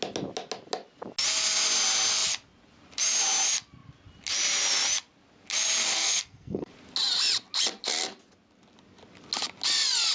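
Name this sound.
hammer and drill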